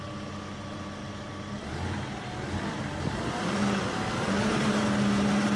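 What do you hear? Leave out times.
Caterpillar 432F2 backhoe loader's four-cylinder Cat C4.4 diesel running.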